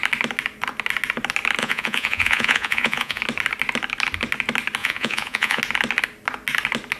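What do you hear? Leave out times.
Fast, continuous typing on a KBD67lite R3 mechanical keyboard with lubed Gateron Milky Top Yellow linear switches, a polycarbonate plate and PBT keycaps. The keystrokes run together densely, broken by a few brief pauses.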